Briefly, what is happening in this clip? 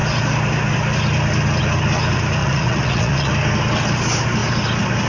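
A faint, steady low hum like an idling engine, with a few faint short clicks.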